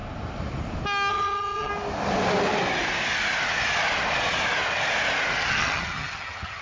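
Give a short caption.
An electric-locomotive-hauled passenger train passing close by. A low rumble as it approaches.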